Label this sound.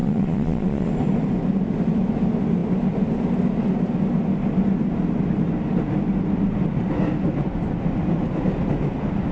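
train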